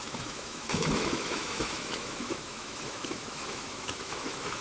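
A person jumping into a river pool, hitting the water with a loud splash about a second in, over the steady rush of the flowing river.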